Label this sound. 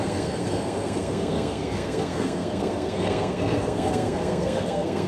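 people mover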